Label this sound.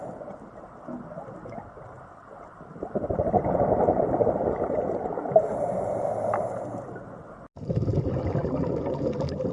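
underwater noise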